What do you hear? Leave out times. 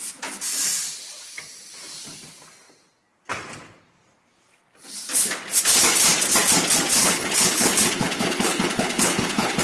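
1935 John Deere Model A's two-cylinder engine on a cold start by hand-turning the flywheel.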